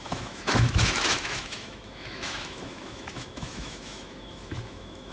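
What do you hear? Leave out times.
Clear plastic polybag crinkling and rustling as folded clothing in it is handled and unwrapped, with scattered clicks and soft knocks.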